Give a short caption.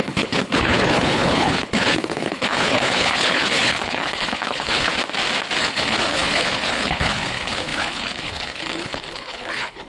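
Fireworks display: aerial shells bursting one after another over dense crackling from the stars.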